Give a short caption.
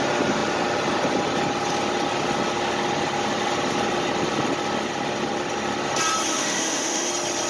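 A tractor engine running steadily and driving a circular sawmill, its large blade spinning with a steady hum.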